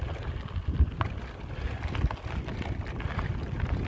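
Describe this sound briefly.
Gusty wind buffeting the microphone as a small dust devil whirls over a dry ploughed field, a low uneven rush with scattered crackles.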